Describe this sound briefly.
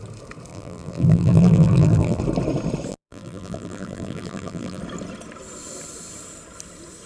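Scuba diver breathing through a regulator underwater.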